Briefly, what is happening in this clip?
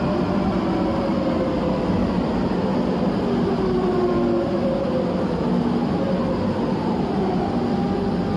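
Madrid Metro electric train braking.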